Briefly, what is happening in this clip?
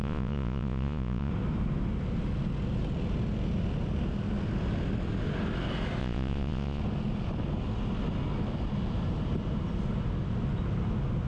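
Steady city traffic noise heard while travelling along the street, dominated by a heavy low wind rumble on the microphone.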